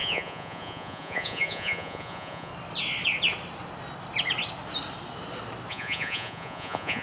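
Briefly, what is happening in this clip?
Small birds chirping.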